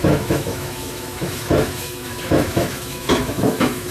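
Metal dishes and a steel bowl knocking and clanking irregularly in a stainless-steel sink as green chili peppers are washed, over a steady hiss of running tap water.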